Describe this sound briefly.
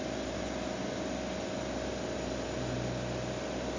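Wood-Mizer portable band sawmill running steadily, its engine driving the band blade through a log.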